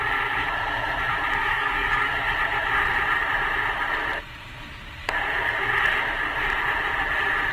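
Steady rushing noise of a Thalys high-speed train running at speed, heard from inside the carriage: wheel and air noise with a low rumble underneath. About halfway through it goes quieter for under a second, then comes back with a sharp click.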